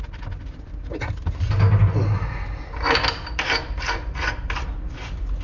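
Teflon (PTFE) tape being wrapped onto a threaded galvanized pipe fitting by hand: a series of short rasping rubs, coming quicker and louder from about halfway, about two or three strokes a second.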